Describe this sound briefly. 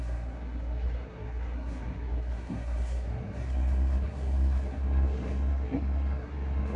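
Inside a JR KiHa 110 series diesel railcar under way: the steady drone of its diesel engine and running gear.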